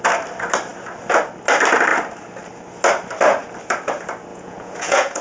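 Skateboard on a concrete floor: a string of knocks and clacks as the tail pops and the deck and wheels come down during an ollie attempt, with the sharpest clack near the end.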